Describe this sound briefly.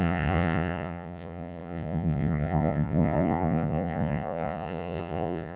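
Underwater sound of a scuba diver breathing through a regulator.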